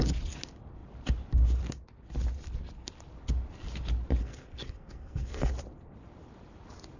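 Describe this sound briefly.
Hands squishing and kneading clear slime mixed with crushed pink blush powder.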